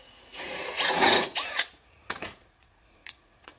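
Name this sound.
power drill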